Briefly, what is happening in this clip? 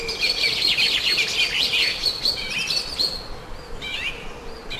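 Birds chirping and singing in short clear whistles and rapid chirp runs.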